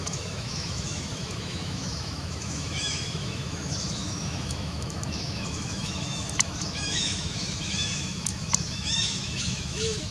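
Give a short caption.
Steady low outdoor rumble.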